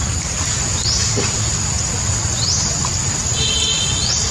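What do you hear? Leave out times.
Steady high-pitched drone of insects.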